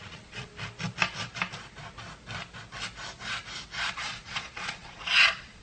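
Kitchen knife sawing through a lime on a plastic tray: a quick run of short cutting strokes as the blade works through rind and flesh, with one longer, louder stroke near the end.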